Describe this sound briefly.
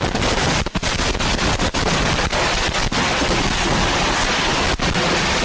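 Firework going off at ground level at close range: a loud, steady wall of hissing and crackling with no separate bangs.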